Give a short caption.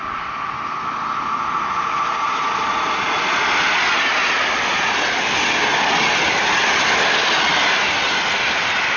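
Intercity passenger train hauled by an E414 electric locomotive running through a station at speed.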